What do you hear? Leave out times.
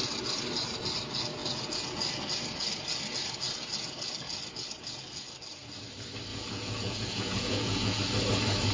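BIMEC STB-45 double-shaft slitter-rewinder running, slitting a web and winding it onto rolls: steady mechanical running noise with a fast, even rattle.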